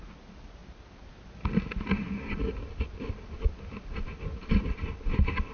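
Irregular knocking, scraping and rattling that starts suddenly about one and a half seconds in and keeps on, movement noise from gear jostling as the recordist moves off along a sandy trail.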